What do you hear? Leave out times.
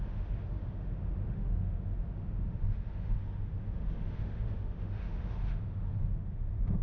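A car driving on a wet road, heard from inside the cabin.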